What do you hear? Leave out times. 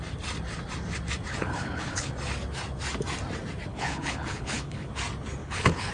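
Paintbrush bristles rubbing over the rough side of a wooden log stump in quick, repeated strokes as a finish is brushed on, faint.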